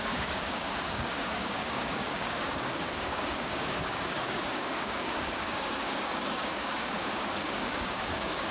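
Muddy floodwater rushing fast through a street: a steady, unbroken noise of churning water.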